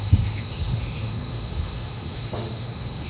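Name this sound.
rooster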